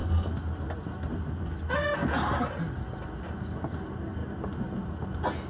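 Passenger train running, heard from inside the carriage: a steady low rumble of the wheels on the rails. A brief higher-pitched sound comes about one and a half seconds in, and a short noise near the end.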